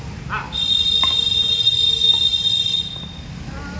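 A badminton racket strikes a shuttlecock once at the start. A steady high-pitched tone then begins just under a second in and lasts about two seconds.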